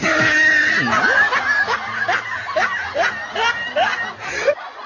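Laughter: a quick run of short laughs, about three a second, that breaks off suddenly near the end.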